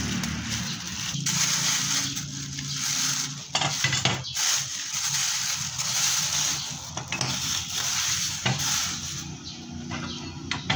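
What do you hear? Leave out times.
Plastic wrapping crinkling and rustling as it is pulled and torn off the metal parts of a motorcycle top-box bracket, with occasional sharp clinks of the metal pieces.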